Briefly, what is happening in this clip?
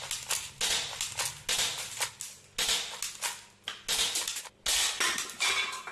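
Toy pump-action gel-bead shotgun firing at aluminium beer cans: bursts of sharp clacks, with the cans clattering and ringing as they are hit and knocked down.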